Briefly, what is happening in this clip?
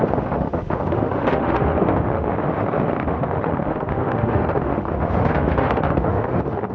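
Steady rushing noise of a moving car: wind and road noise heard from inside the cabin, with wind buffeting the microphone.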